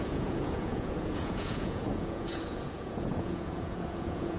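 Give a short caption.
Cordless drill whirring in a few short bursts, over a steady low hum.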